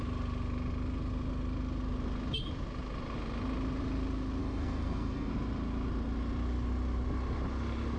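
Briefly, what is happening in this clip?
Motorcycle engine running steadily under load while riding up a steep mountain road, its pitch shifting slightly a few times.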